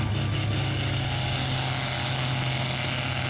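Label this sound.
tractor engine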